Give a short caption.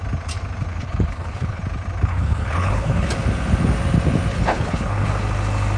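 Diesel engines of a JCB 3DX backhoe loader and a Mahindra tractor running steadily while the backhoe digs and dumps soil.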